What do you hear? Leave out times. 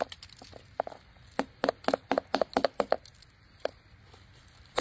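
Survive Knives GSO 4.5 Bushcraft knife, a K890 steel Scandi, chopping into a wooden stick.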